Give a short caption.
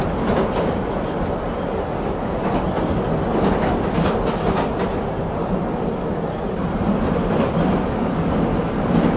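Train running along the rails: a steady rumble of wheels on track, with occasional clacks of the wheels over rail joints.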